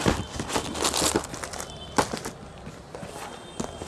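Irregular knocks, clicks and rustling handling sounds, with one sharp click about two seconds in.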